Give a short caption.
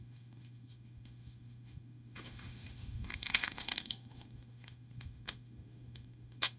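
Foil wrapper of a trading-card pack crinkling and tearing as hands try to rip it open.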